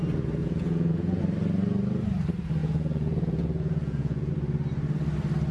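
A motor vehicle engine, likely a motorcycle, running steadily close by: a loud low hum with a brief dip about two seconds in.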